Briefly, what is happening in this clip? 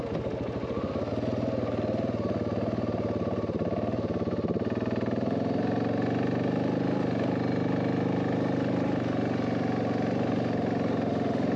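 Dual-sport motorcycle engine running while riding, its pitch holding fairly steady with small rises and dips.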